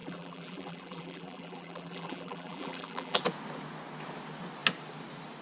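Clicks and clinks of a hand tool and plastic fittings as the intake system is taken off a diesel engine: a quick pair of sharp clicks about three seconds in and a single loud click about four and a half seconds in, over a steady low hum.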